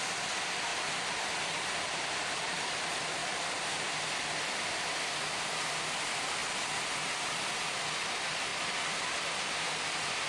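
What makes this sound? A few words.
jet engine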